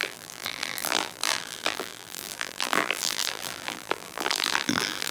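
Soft plastic packet of cleansing wipes crinkling in scattered, sharp crackles as its peel-back flap is pulled open.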